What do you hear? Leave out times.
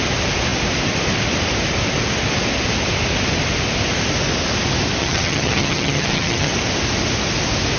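Tall mountain waterfall and the rocky cascade below it: a loud, steady rush of falling water that does not let up.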